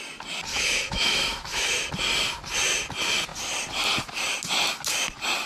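Night-time chorus of calling animals, a rhythmic high pulsing about twice a second, with a few sharp clicks over it.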